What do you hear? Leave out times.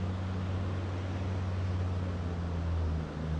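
Heavy engines running with a low, steady drone over a wash of surf and wind noise, their pitch shifting a little.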